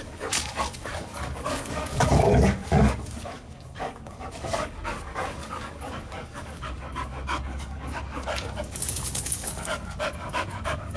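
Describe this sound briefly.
Dogs panting hard during rough play-wrestling, with many short scuffing clicks as they tussle.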